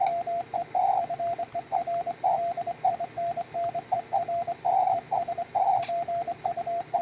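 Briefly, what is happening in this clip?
Morse code (CW) on the 20-metre band from a customized SW20 QRP transceiver: a single steady mid-pitched tone keyed into dots and dashes at an even sending pace, over a faint hiss of band noise.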